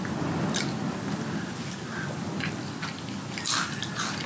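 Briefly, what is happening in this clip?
Nacho chips being bitten and chewed: scattered crisp crunches at an uneven pace.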